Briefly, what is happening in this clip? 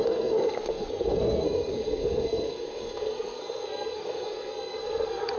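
Heavy rain falling, with many sharp taps of drops.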